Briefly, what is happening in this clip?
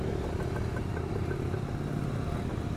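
Motorcycle engine running under way with road and wind noise.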